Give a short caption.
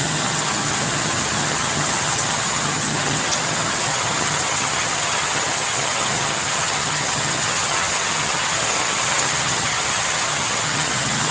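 Steady rain falling.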